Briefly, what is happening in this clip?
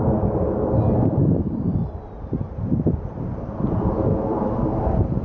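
Jet engine roar from a formation of four military jets flying past overhead. It is a loud, steady rushing noise with a hollow, slowly shifting phasing tone as the jets move across the sky.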